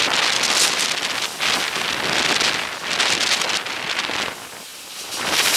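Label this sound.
typhoon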